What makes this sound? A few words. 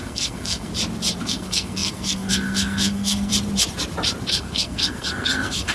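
brush pen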